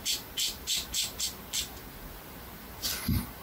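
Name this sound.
pen on paper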